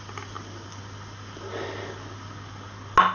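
Beer being poured from a bottle into a pint glass: a faint trickle and fizz. Near the end there is one sharp click.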